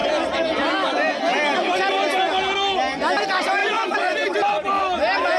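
A crowd of men talking loudly and shouting over one another in a dense, agitated babble of overlapping voices.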